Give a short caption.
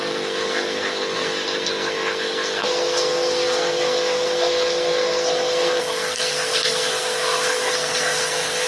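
Steady hum of aquarium pumps and filters, with an even hiss above it. The hum's pitch shifts slightly a few times, and there are a couple of light clicks.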